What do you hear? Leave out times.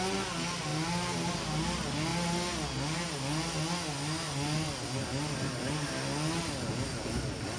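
Chainsaw running and cutting into a tree trunk, its engine pitch rising and falling continually under load over the hiss of the chain.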